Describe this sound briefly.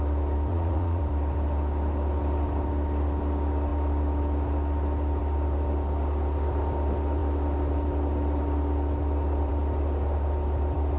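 Go-fast powerboat's engines running steadily at speed: a constant drone with a heavy low rumble and several steady tones, mixed with the rush of hull and spray on the water.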